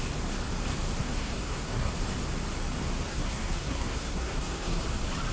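Kitchen tap water running steadily over cooked pasta noodles in a colander, rinsing them with cold water to cool them.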